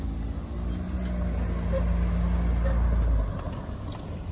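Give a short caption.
A small sedan drives over the railroad crossing close by, its engine note building as it approaches and loudest as it passes.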